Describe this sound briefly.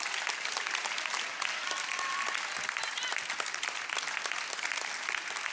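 A crowd applauding: steady, dense clapping with sharp individual claps standing out.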